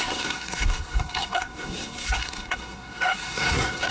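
Metal detector giving a few short, faint beeps as its coil is swept over a freshly dug hole, signalling a metal target in the soil, amid scuffs and a thump of handling and digging.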